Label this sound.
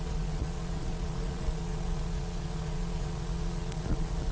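electrical hum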